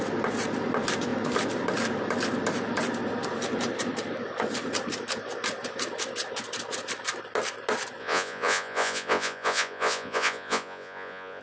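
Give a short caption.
Misen chef's knife chopping a red bell pepper on a plastic cutting board.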